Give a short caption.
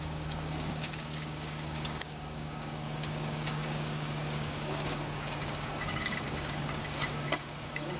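Engine and winch of a short-distance cable yarder running with a steady hum while hauling a suspended log along the skyline.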